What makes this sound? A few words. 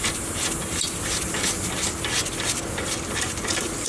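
spanner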